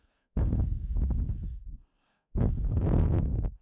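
Breath blown straight onto a bare Rode NTG5 shotgun microphone with no windscreen, giving loud, rumbling wind noise in two long puffs of about a second each, after the tail of a first puff that ends just at the start. Unshielded, the capsule is hit hard by the air, which shows why a windscreen is needed.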